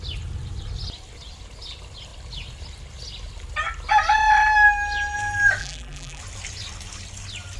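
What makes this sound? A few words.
rooster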